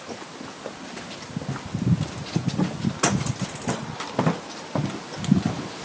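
Footsteps walking up a ramp: a run of soft, irregular thuds that starts about one and a half seconds in, with a few sharper clicks among them.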